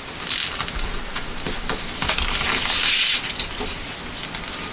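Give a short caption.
A sheet of paper rustling and sliding on a cutting mat as it is folded into a paper airplane, with fingers pressing the creases.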